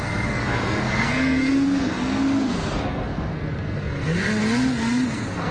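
2020 Lynx Boondocker snowmobile engine running under load through deep snow, revving up and back down twice, with the pitch climbing and falling each time.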